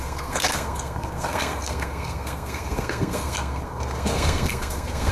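A plastic bag of seasoned laver flakes crinkles as it is shaken out over a pan about half a second in. A few soft clicks and chewing follow, over a low steady hum.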